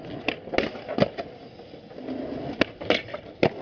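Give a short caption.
Skateboard wheels rolling over concrete, broken by frequent sharp clacks of boards popping, landing and crossing cracks.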